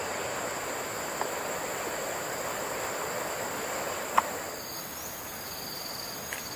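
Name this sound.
insects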